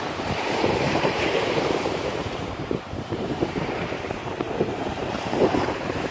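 Wind buffeting the microphone over the wash of small waves on a shallow sandy shore.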